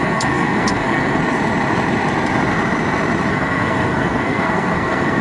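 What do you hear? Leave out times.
Steady rush of falling water, unchanging throughout, with a dozen or so short sharp clicks scattered over it.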